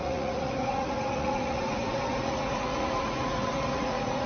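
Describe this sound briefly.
Ocean Terminator DCM-20/30 dual-mitering bandsaw running: a steady machine hum with a constant whine.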